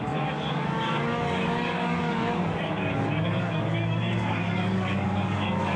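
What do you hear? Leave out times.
Several hot rod race cars lapping a shale oval together, their engines revving up and falling back in overlapping pitches as they accelerate and lift through the bends.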